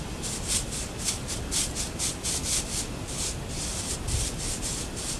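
Corn broom sweeping sand off a horse's coat: a steady run of quick, short brushing strokes, about three a second.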